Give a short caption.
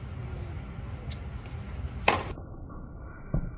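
Tennis serve.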